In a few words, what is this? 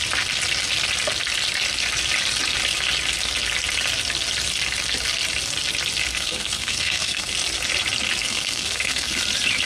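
frying food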